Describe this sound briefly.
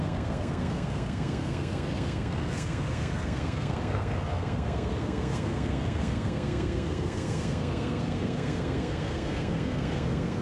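A pack of dirt bike engines running together in a steady, loud rumble, with single bikes revving up and down now and then.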